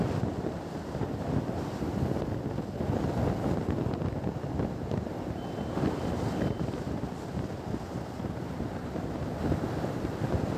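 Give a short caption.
Heavy wind buffeting on the microphone of a Hero Xtreme 160R riding at high speed, with the motorcycle's single-cylinder engine running under the wind noise.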